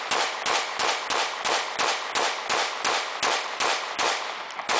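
Caracal F 9mm pistol firing a rapid string of about seventeen shots, roughly three a second, with one slightly longer pause near the end.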